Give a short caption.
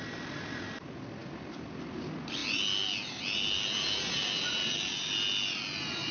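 Angle grinder running steadily with its disc on a wooden hammer handle, its motor tone wavering as the load changes.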